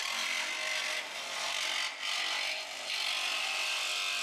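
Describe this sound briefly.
Ingersoll Rand 12V cordless compact reciprocating saw cutting through a car's sheet-metal body panel, the blade rasping steadily.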